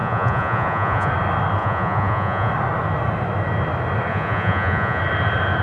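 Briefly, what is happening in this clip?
Boeing 737-200's Pratt & Whitney JT8D turbofan engines running at taxi power: a steady rumble with a high whine, growing gradually louder as the jet taxis along the runway toward and past the listener.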